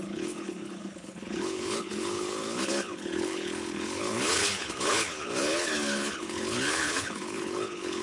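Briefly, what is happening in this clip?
Dirt bike engines revving up and down over and over while a bike climbs a rough rocky trail, with knocks and clatter from the wheels on the rock.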